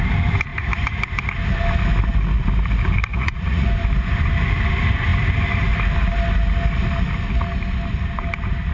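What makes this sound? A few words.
wind noise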